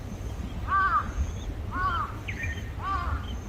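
A crow cawing three times, about a second apart.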